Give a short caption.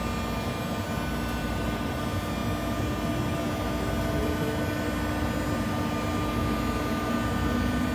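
JR West 201 series electric train accelerating from a stop, heard inside the car: the armature chopper control gives a steady whine of several fixed tones, while motor tones rise in pitch as the train picks up speed and the sound grows gradually louder.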